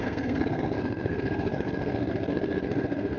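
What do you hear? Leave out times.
Engine of a vintage 1970 Hustler 6x6 ATV running steadily as the machine is driven, with a steady high whine over the engine note.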